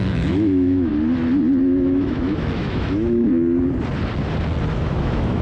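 GasGas 250 motocross bike engine heard from the rider's helmet, revving up and holding under throttle, dropping off, then pulling hard again as the rider works the throttle around the dirt track, with wind rushing over the helmet.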